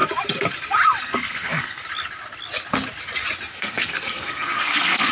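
Water being scooped from a plastic drum into a plastic bucket: scattered knocks of plastic against plastic, then about a second of water splashing and pouring near the end.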